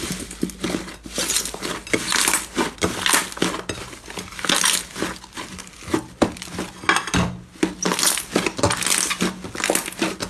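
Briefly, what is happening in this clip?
Slime being pressed and kneaded by hand, a dense, irregular run of sticky pops and crackles.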